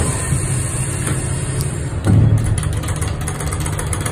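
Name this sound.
elevator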